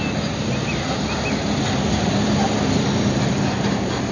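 Heavy fuel tanker truck's diesel engine running with road traffic noise: a steady low hum under an even wash of noise, with a few faint high chirps.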